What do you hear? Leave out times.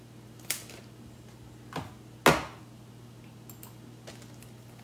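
Low steady hum of room tone, broken by three short taps or knocks.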